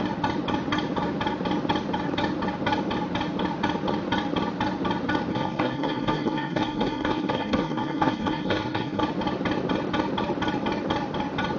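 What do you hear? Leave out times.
A narrowboat's National 2DM two-cylinder diesel engine running steadily with an even, fast beat as it drives the boat along.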